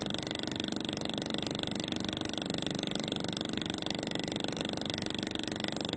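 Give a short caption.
A handheld tooling repair welder buzzing as its copper electrode fuses a thin filler strip onto a steel mold surface, a steady, rapid buzz with no pauses.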